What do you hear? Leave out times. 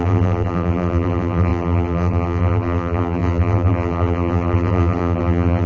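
A tram running along its track, heard from inside the passenger car: a loud, steady running noise of wheels on rails.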